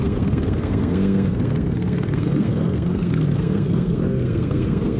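Motorcycle engines in a group ride under way, the nearest engine's pitch rising and falling as it is revved through the gears, over steady wind and road rush.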